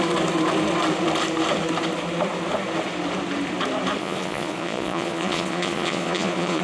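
Small electric motors of radio-controlled Club 500 racing model boats whining steadily as the boats run across the water, the pitch wavering slightly.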